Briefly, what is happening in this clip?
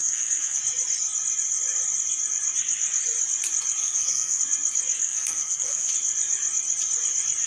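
Steady, high-pitched trill of crickets with a rapid pulse, running behind everything.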